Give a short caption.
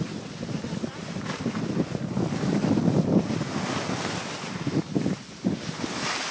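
Wind buffeting the microphone and skis hissing and scraping over snow during a downhill ski run.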